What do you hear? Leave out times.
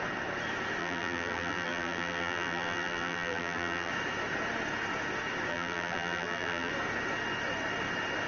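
Engine running steadily, a continuous drone with several constant tones.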